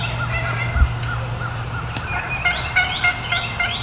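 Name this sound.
wild turkey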